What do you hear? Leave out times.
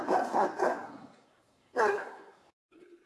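A dog barking in a quick run of barks.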